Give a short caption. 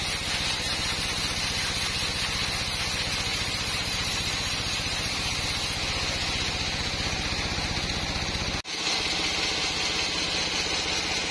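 Band sawmill running steadily, its blade cutting lengthwise through a squared hardwood log with a constant machine drone.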